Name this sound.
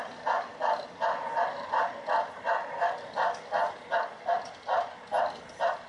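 model locomotive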